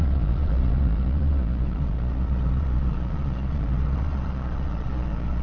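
Pickup truck with a camper driving off across a dirt lot, heard from inside the cab: a steady low engine and tyre rumble.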